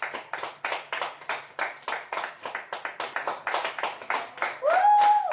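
Several people clapping their hands, sharp uneven claps about five a second. Near the end a brief high tone sweeps up and holds for about a second.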